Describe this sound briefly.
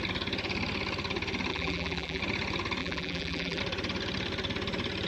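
Tractor's diesel engine running at a steady speed, driving a tubewell water pump, with a constant hum.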